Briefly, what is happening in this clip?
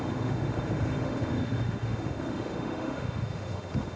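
Honda ADV scooter's single-cylinder engine pulling away and running at low speed over a rough dirt road, with wind noise on the microphone.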